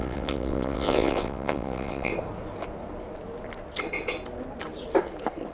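Close-miked eating of oily mutton fat curry by hand: wet chewing and mouth smacks, with soft squelches and sharp little clicks as fingers pick through the food. A wet squelchy burst comes about a second in and a louder click near the end.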